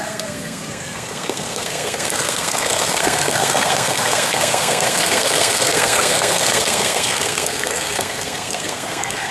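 Running water, swelling over a couple of seconds and fading away again near the end.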